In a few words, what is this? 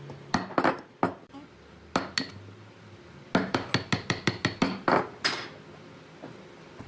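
chisel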